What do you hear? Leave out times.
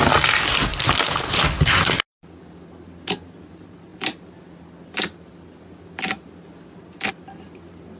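Hands stretching, squeezing and poking slime in a run of short clips.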